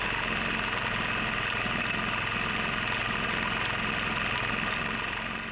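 Small engine of an antique Sten drag saw running steadily, working the saw blade back and forth across a log. The sound fades out near the end.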